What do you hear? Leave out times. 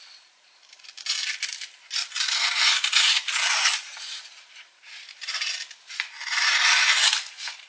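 Thin steel blade of a Sanrenmu 7129 folding knife slicing through a sheet of paper again and again in a sharpness test. Each cut gives a scratchy hiss.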